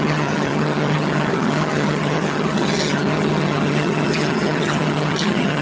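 A metal spoon scraping and clicking against a plastic meal tray a few times, mostly in the second half, over a steady low hum.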